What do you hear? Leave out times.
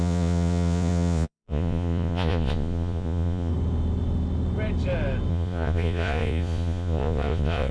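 Underwater, a scuba diver's regulator breathing and bursts of exhaled bubbles, irregular and fairly quiet.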